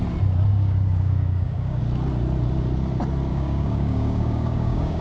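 Bajaj Pulsar N125's single-cylinder engine running as the bike is ridden over a rough dirt lane, its note easing off and picking up again a few times with the throttle. A single sharp click sounds about halfway through.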